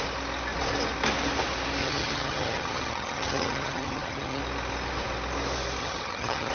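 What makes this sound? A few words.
motor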